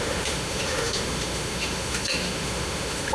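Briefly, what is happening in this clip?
Burette titrant dripping into an Erlenmeyer flask, added a little at a time near the titration endpoint, with light clicks from the stopcock and glassware.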